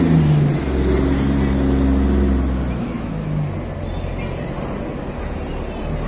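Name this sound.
vehicle engine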